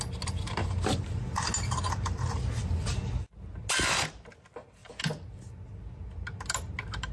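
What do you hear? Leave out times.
Hand and power tools fastening parts back onto an engine: ratchet clicks and mechanical handling.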